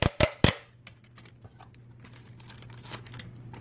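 Clear packing tape pulled off its roll in a hand dispenser in four quick, sharp crackling rips within the first second, followed by faint crinkling of the tape as it is handled.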